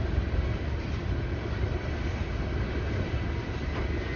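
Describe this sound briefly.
Diesel locomotive air horn in a rail yard.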